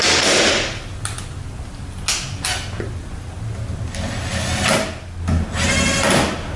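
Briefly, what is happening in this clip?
Bolts on a 45RFE transmission valve body being run down one after another with a driver.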